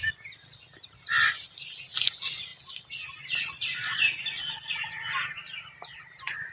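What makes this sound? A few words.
bird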